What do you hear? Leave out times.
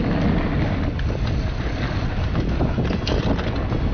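Wind rushing over the microphone as a mountain bike speeds down a dirt trail, with tyre roar and the bike's clattering and knocks over bumps and roots.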